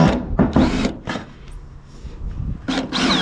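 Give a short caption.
Makita cordless drill working into a corrugated steel roof sheet.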